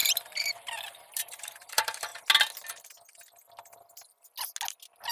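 Metal tools clinking and scraping: wrenches and sockets striking metal in a few sharp clinks while a car's tie rod is worked on at the wheel.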